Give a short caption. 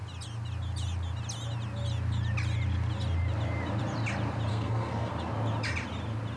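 Dense, fast, high-pitched bird chittering that goes on throughout.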